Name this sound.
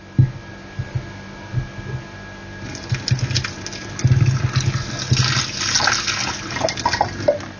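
water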